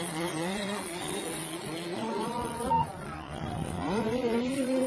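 Several radio-controlled race trucks' motors whining as they rev up and down around the track, overlapping. A short sharp beep sounds about three seconds in.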